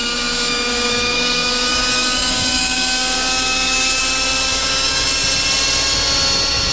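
Nitro (glow-fuel) engine of a model RC helicopter running at steady flying speed, with the main rotor, as the helicopter flies low. A steady high whine of several tones that hardly changes pitch.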